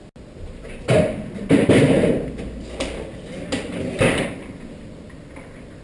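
A run of heavy thuds and bangs at uneven intervals, the loudest about one and one and a half seconds in, the last about four seconds in, then a steady hiss.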